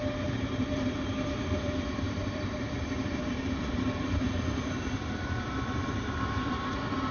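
DB class 425 S-Bahn electric multiple unit moving slowly through the station: a steady low rumble and electric hum. From about halfway, a faint higher whine rises slightly in pitch.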